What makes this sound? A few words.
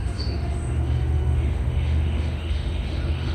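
songbird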